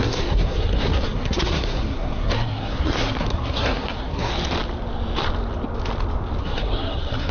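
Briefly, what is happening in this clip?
Footsteps crunching and rustling through dry fallen leaves and brush, a dense run of crackles and snaps, with a steady low rumble on the handheld microphone.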